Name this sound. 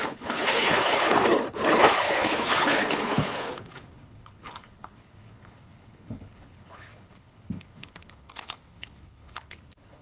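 pencil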